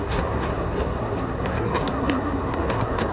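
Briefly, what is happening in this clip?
North American beaver gnawing a tree trunk.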